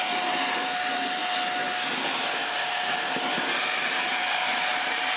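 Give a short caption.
Bissell Featherweight Pro 2-in-1 vacuum, used as a hand vacuum, running steadily with a high motor whine while sucking up rolled oats and rice from a tile floor. The motor's tone is pitched a bit high, which the owner puts down to flour clogging the filter.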